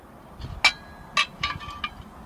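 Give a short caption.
Camping cookware being handled: metal pots and lids clinking and scraping together.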